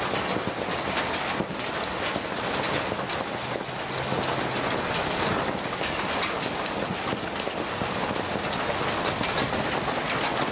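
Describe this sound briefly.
Coin-sized hailstones pelting asphalt pavement and parked cars in a heavy hailstorm.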